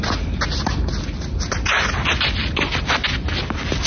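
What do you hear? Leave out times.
Tennis rally: sharp pops of racket strikes and ball bounces, with shoes scuffing and shuffling on the court between them.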